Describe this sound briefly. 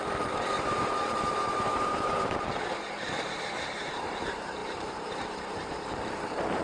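Go-kart engine heard from the driver's seat, running at steady high revs.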